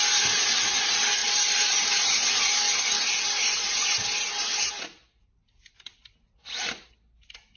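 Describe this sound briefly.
Cordless drill/driver spinning a homemade cleaning attachment against a car's wheel hub, scouring off dirt and corrosion. It runs in three spells, each a steady motor whine with a scratchy hiss.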